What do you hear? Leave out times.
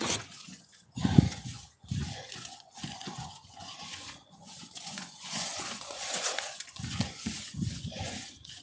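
Paint roller loaded with thick white waterproofing coating rolling over a shed's wall panel: a sticky, crackling rasp broken by irregular knocks and scrapes.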